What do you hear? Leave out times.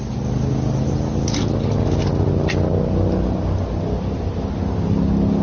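An engine running with a steady low hum.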